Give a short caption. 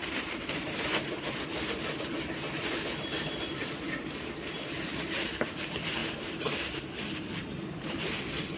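Thin plastic bags crinkling and rustling as they are handled and opened, with many small crackles.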